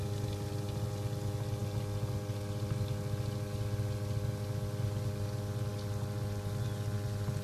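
Sump pump motor running with a steady hum, switched on by its newly replaced float switch and pumping water out of the basin: the sign that the new float switch works.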